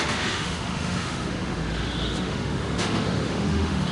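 Road traffic on a busy street: a steady rumble of passing vehicles, with a sharp click about three seconds in and a faint high tone that comes and goes.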